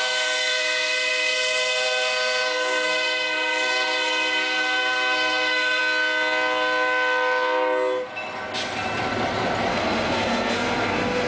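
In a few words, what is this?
train horn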